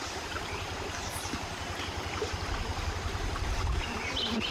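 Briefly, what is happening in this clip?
Shallow rocky forest stream trickling, over a steady low rumble, with a few faint taps of bare feet on stones.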